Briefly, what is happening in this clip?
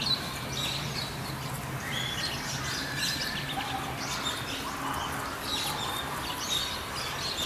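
Small birds chirping, many short high chirps scattered throughout, over a steady outdoor background hiss.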